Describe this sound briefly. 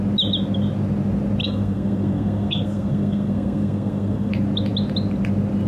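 Baby chick peeping: a quick run of about ten short, high peeps.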